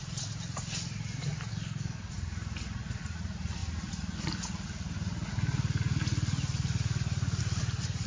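An engine running steadily with a low rumble that grows louder about five and a half seconds in. Faint scattered clicks sound over it.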